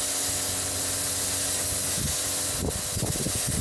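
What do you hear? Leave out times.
Air spray gun spraying a coating onto ceramic tile.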